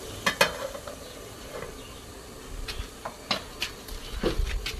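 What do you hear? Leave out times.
Scattered clinks and knocks of cooking pots and utensils.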